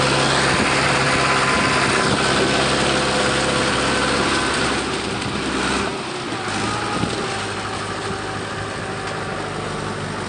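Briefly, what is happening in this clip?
Mahindra tractor's diesel engine running steadily as the tractor churns through wet clay on iron cage wheels.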